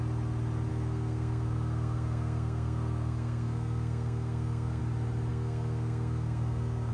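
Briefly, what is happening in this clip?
1951 Cessna 170A's six-cylinder Continental engine and propeller running steadily at cruise, heard as a loud, even drone inside the cabin.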